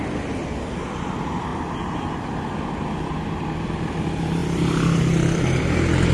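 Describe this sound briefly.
Steady road traffic of cars and motorcycles going by on a highway.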